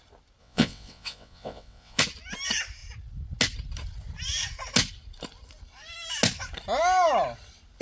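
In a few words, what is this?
hammering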